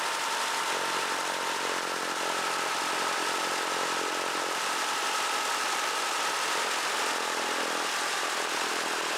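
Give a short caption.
Engine of a Royal Aircraft Factory B.E.2 biplane running steadily on the ground, propeller turning, before taxi.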